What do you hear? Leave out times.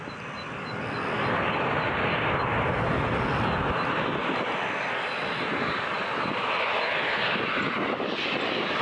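Boeing 737-800's twin CFM56-7B turbofan engines at approach power, passing low overhead on landing approach.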